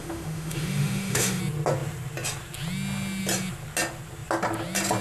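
A spatula knocking and scraping against the pan as roasting green chickpeas are stirred, in scattered clicks. A low hum swells and fades three times, about every two seconds.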